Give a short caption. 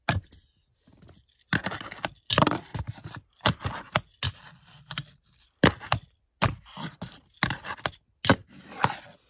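Tech Deck fingerboard clacking and scraping on a ledge obstacle: irregular sharp pops and landings mixed with short grinding scrapes, dozens of times over the stretch.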